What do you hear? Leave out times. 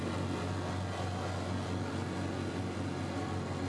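A car driving along a paved road, its engine and tyre noise making a steady low hum.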